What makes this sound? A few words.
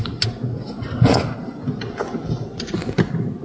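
car wash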